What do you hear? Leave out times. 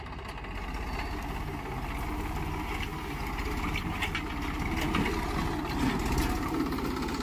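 Massey Ferguson 241 DI tractor's three-cylinder diesel engine running steadily under load as it pulls a disc plough through grassy soil.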